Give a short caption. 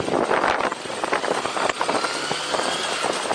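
Motorcycle pulling away from a stop.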